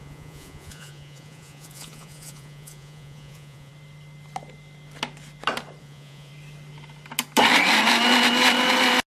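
Electric mixer grinder with a steel jar running in a short burst of under two seconds, grinding ginger and green chillies into soaked urad dal batter, then cutting off suddenly. Before it there are a few sharp knocks as the jar and lid are handled.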